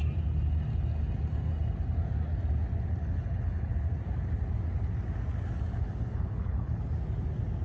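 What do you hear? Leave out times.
Abra water taxi's diesel engine running as a steady low rumble.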